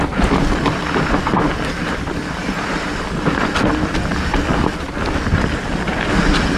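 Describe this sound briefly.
Wind buffeting the camera microphone while an electric mountain bike rides a rough trail, with frequent sharp knocks and rattles as it goes over the ground.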